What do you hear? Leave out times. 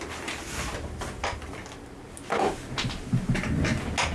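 A sealed UFC Chrome Delight trading-card box being opened by hand: intermittent crinkling and tearing of its wrapping and cardboard.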